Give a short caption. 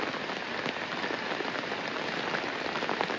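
Heavy rain falling, a dense, steady hiss full of close drop strikes.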